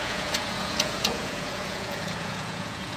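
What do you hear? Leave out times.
John Deere 5105 tractor's three-cylinder diesel engine running at idle.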